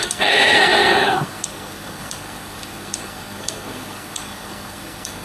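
A breathy exhale about half a second in, then faint, sparse computer mouse clicks spaced roughly half a second to a second apart.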